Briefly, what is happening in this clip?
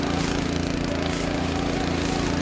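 Walk-behind tractor's small petrol engine running steadily at an even speed.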